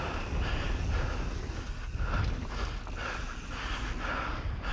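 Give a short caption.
Wind buffeting the camera's microphone while a mountain bike rolls fast down a dirt singletrack, its tyres rumbling and rattling over the trail surface in uneven bursts.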